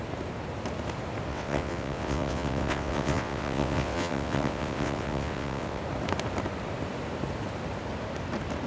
Insel Hiddensee, Kloster, Deutschland - Hiddensee - flag flapping in the wind, bike passing, stiff breeze
Hiddensee - waves hitting rocks, stiff breeze. [I used the Hi-MD recorder Sony MZ-NH900 with external microphone Beyerdynamic MCE 82]